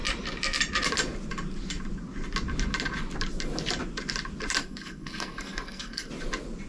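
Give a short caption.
Small metallic clicks and taps of a hex key and metal parts as the bike's stem top cap and its bolt are fitted.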